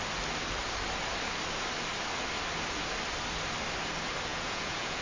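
Steady hiss with no other sound: the recording's background noise.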